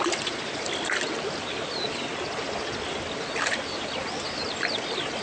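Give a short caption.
A dog wading in a shallow stream, water splashing around its legs in irregular bursts over a faint steady trickle of running water.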